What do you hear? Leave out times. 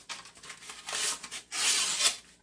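Paper wrapper being torn and peeled off a refrigerated biscuit-dough can in a run of rough ripping strokes.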